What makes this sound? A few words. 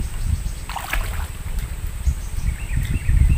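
water splash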